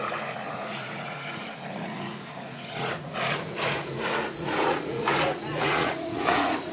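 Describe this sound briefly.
KDS Innova 700 radio-controlled helicopter flying aerobatics: a steady high motor whine under rotor-blade noise that rises and falls. In two long stretches the blades chop in rapid pulses as the helicopter is thrown through manoeuvres.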